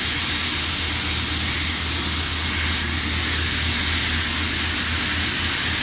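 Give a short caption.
CNC lathe turning a steel roll, its tool insert taking a finishing cut.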